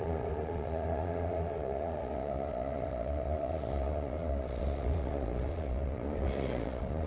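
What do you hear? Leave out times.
Taipei Metro C371 train running between stations, heard from inside the car: a steady rumble of wheels on rail with a steady hum.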